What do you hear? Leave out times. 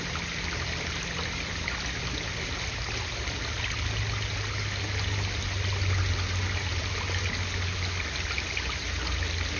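Steady rush and crackle of pond water heard through a submerged camera.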